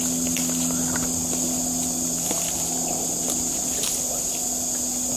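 Steady high-pitched insect chorus droning through the woodland, with a few light footsteps, rustles and twig snaps in the undergrowth, and a faint low hum underneath.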